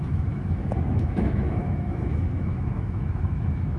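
Electric suburban train running, a steady low rumble with a faint steady high tone above it.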